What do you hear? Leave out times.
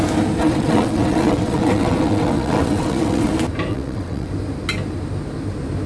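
Butane kitchen torch hissing steadily as it sears glazed pork steaks.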